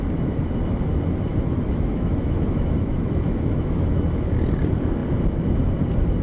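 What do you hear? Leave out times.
Motor vehicle running along the road, with steady engine and road/wind noise.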